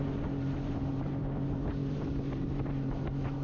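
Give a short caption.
Tiller-steered outboard motor on a Highfield Sport 390 inflatable boat running at a steady cruising speed, with an even hum throughout. Over it come wind buffeting the microphone and the splash and slap of water against the hull.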